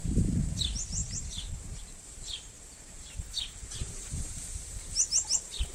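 A small bird chirping in short, high notes, with quick runs of three chirps about half a second in and again near the end, over a low rumble.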